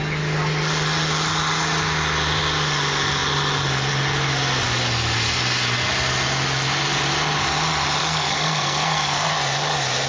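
Turbocharged diesel engine of an International pro field pulling tractor running wide open as it drags the sled. The deep, steady engine note sags slightly under the load partway through, with a high turbo whine rising at the start. The engine note drops right at the end as the throttle comes off.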